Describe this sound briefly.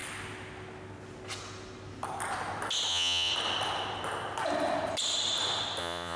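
Table tennis ball clicking on the table and rackets, a string of sharp knocks that ring out in an echoing sports hall.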